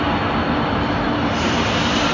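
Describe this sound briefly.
Steady ambient din of a large railway station hall.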